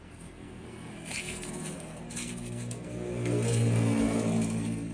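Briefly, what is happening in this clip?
Metal clinking and scraping as rusty motorcycle steering-head bearing races are scrubbed with a brush in a metal bowl.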